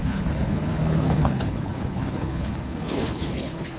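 A car driving up and pulling in, its engine running low and steady with a brief swell of road noise near the end.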